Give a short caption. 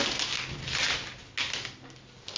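Wooden cupboard opened and rummaged through, with a series of knocks and rustles.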